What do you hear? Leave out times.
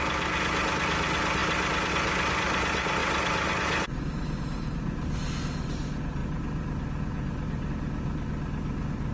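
Vehicle engine idling, heard from inside the cabin, under a steady rushing hiss.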